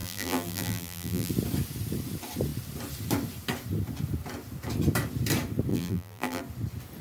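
A metal slotted spoon scraping and knocking against a non-stick pan as it stirs a thick onion-garlic and spice masala, with the masala sizzling. The stirring, with its sharp clicks, stops about six seconds in.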